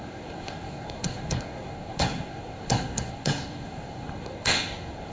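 Keystrokes on a computer keyboard: a handful of separate key clicks, a number being typed in. One sharper click comes about four and a half seconds in.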